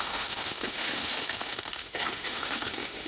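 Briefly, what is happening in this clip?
Lumps of wood charcoal being handled and broken: irregular dry crunching and crackling with light clinks.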